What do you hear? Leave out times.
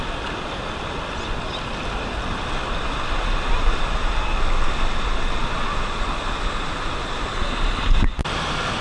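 River water splashing and rushing around wading bathers.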